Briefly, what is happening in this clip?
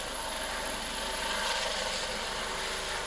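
US Coast Guard MH-65 Dolphin helicopter flying past.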